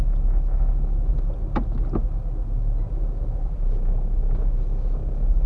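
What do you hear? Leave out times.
Car cabin noise as heard from behind the windscreen.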